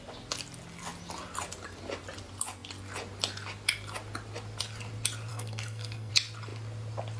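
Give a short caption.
Close-miked eating: a person biting and chewing spicy gluten-strip skewers and other spicy food, with many short, sharp mouth clicks and crunches.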